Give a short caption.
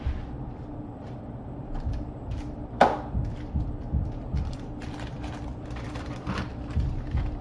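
Kitchen handling sounds: a plastic food package being opened and items knocked down on the counter, with scattered clicks and two sharp knocks.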